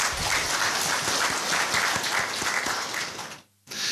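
Audience applauding: dense clapping from many hands for about three and a half seconds, cutting off suddenly near the end.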